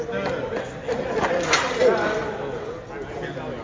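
Feet of the bipedal humanoid robot ARTEMIS striking a hard stone floor as it walks, under voices chattering in a large hall, with one sharper knock a little before the midpoint.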